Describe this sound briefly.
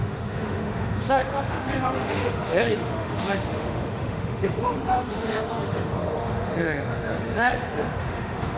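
Table tennis balls clicking off paddles and tables, with voices in the hall over a steady low background hum.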